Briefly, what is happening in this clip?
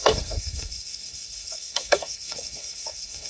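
Scattered clicks, knocks and rubbing of plastic bumper parts and tools as a car's front bumper cover is worked loose and taken off, over a steady high insect drone.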